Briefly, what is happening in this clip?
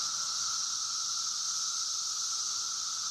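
A dense chorus of 17-year periodical cicadas singing in the trees: a steady high hiss with a lower droning tone beneath it, holding unbroken.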